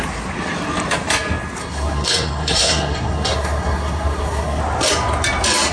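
Knocks, clanks and scrapes of a steel propane cylinder being unhooked and lifted out of a truck camper's exterior tank rack, one sharp knock standing out early on, over a low steady hum that comes in about one and a half seconds in.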